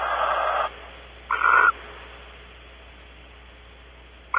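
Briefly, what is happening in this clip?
Barn owl giving four harsh, rasping screeches.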